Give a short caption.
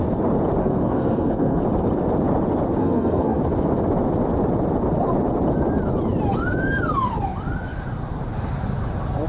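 Wind rushing over the microphone and road noise from a motorcycle riding in city traffic.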